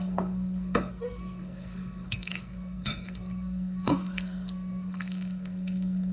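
Scattered wet clicks and taps of a fork on a plastic high-chair tray and of a toddler eating pasta with her fingers, over a steady low hum.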